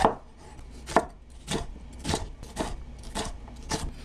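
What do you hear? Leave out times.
Chef's knife chopping broccoli and bell pepper on a wooden cutting board, each cut ending in a knock of the blade on the wood.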